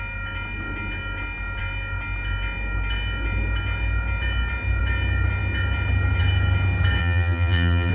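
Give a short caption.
MBTA diesel commuter train passing a grade crossing.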